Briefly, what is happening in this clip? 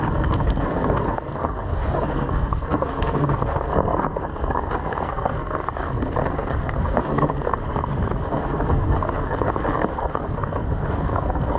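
Wind buffeting an action camera's microphone over a continuous rumbling rush from a bike riding a rough dirt trail. The loudness flutters up and down throughout.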